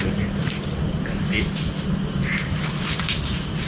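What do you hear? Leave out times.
Night insects, crickets among them, calling steadily in tropical rainforest, with scattered faint clicks and snaps.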